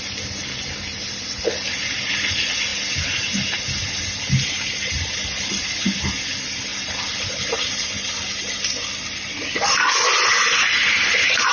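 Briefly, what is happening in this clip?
Minced meat (keema) sizzling in hot oil and masala in a steel pressure cooker, a steady hiss.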